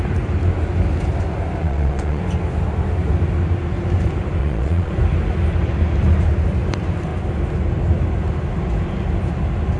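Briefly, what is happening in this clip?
Electric bus cruising, heard from inside the passenger cabin: a steady low rumble of the running bus with the electric drive motor's steady whine on top.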